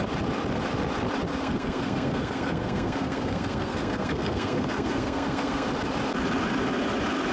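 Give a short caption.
Running noise of a railway passenger coach heard from inside: a steady rumble and rattle of wheels on rail.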